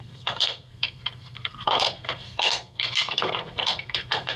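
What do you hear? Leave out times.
Wooden letterpress furniture being fitted and pushed into a press bed around the type: a quick, irregular run of dozens of sharp wooden clacks and knocks.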